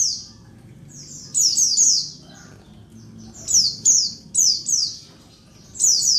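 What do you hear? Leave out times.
Female pleci (white-eye) calling noisily.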